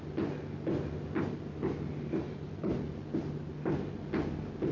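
Footsteps of a person marching on the spot in sneakers on a rug, an even beat of about two soft thuds a second, over a faint steady low hum.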